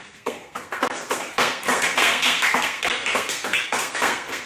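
A small audience applauding: scattered claps at first that thicken into steady clapping about a second in, with the separate claps still distinct.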